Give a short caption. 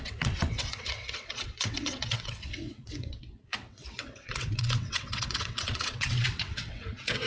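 Phillips screwdriver backing out the small screws that hold a laptop battery: runs of fine rapid clicks and ticks.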